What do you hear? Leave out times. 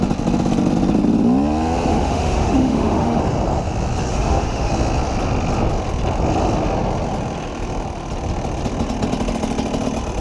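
KTM 250 EXC two-stroke enduro motorcycle engine being ridden off-road, its revs rising and falling with the throttle.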